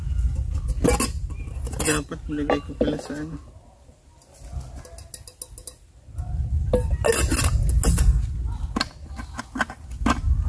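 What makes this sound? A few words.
cookware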